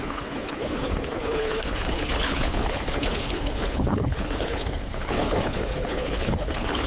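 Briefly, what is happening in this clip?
Mountain bike ridden over a wet, puddled trail: wind buffeting the camera microphone over the rumble of tyres and the rattle and clatter of the bike on rough ground.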